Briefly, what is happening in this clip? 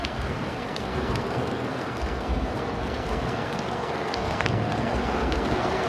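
Steady rain falling, with scattered single drops ticking sharply close by.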